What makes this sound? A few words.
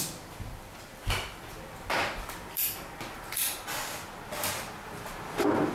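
bottles on table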